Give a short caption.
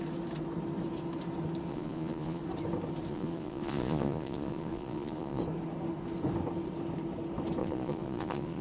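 Steady cabin drone of an Airbus A319-111 taxiing, its CFM56 engines at idle, with a constant low hum and scattered light clicks and rattles from the cabin.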